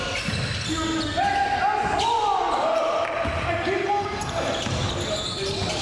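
Basketball bouncing on a gym's wooden floor during play, with repeated low thuds. Over it a voice holds and steps between pitched notes, like singing.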